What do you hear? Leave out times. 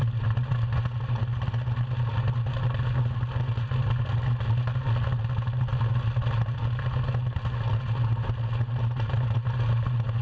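DN iceboat under sail: its steel runners scraping over the ice, heard through the hull as a steady low rumble with a hiss above it.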